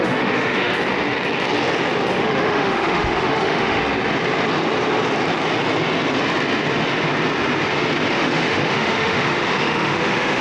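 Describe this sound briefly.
A fighter jet's engine, loud and steady, as the jet flies slowly overhead.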